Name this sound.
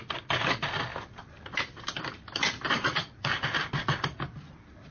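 screen frame clamp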